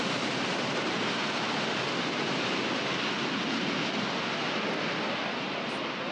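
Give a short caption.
Embraer KC-390's twin IAE V2500 turbofan jet engines passing close.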